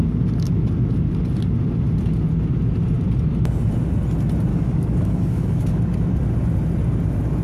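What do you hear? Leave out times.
Airliner cabin noise in flight: the steady low rumble of the engines and the airflow, with a few faint clicks over it.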